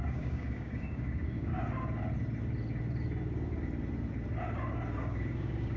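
Low, steady rumble of a vehicle engine running close by on the street, with two brief faint sounds over it about one and a half and four and a half seconds in.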